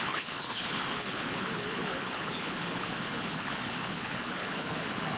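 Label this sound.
rustling branches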